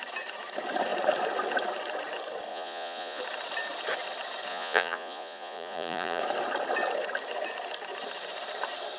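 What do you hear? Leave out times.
A scuba diver breathing through a regulator, heard underwater.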